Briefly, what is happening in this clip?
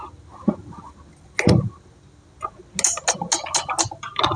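Hard plastic toys being handled and set down on a table: scattered clicks, taps and knocks of plastic.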